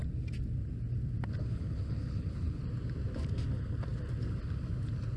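Steady low rumble of a boat's engine idling, with a few faint clicks over it.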